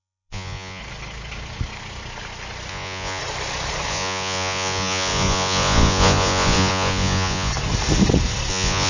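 The Kubota diesel engine of a Glencoe Scot Trak 8x8 UTV running as the vehicle drives closer, growing steadily louder. The sound starts suddenly about half a second in.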